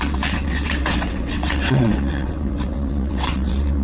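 Oracle cards shuffled by hand: a quick run of soft papery clicks over the first two seconds, then a few fainter card clicks. A brief vocal sound about two seconds in is the loudest moment.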